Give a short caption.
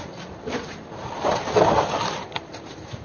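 Knocks and handling noises from work on a wet plaster moulding.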